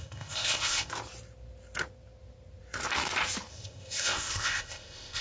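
Paper pages of a picture book being handled and turned: a few soft rustling swishes, the loudest about three seconds in.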